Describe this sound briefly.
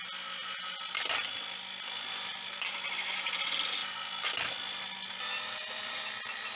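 Small electric motor and gear mechanism inside a No-Face (Kaonashi) coin-bank toy run from a bench power supply. First come a few short bursts.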